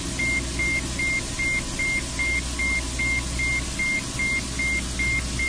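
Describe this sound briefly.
A high, steady pure tone held over a low, slowly swelling ambient drone in a healing-frequency meditation track.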